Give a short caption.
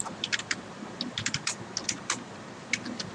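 Computer keyboard being typed on: sharp keystrokes coming in small irregular groups, as a number is entered at a command prompt.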